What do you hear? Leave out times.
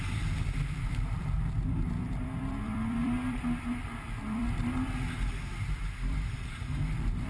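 BMW E30's engine revving up and down again and again while being driven hard on a snowy road, over a steady low rumble.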